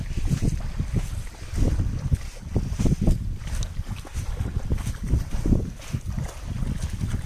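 Wind buffeting the microphone: an uneven low rumble that rises and falls in gusts every second or so.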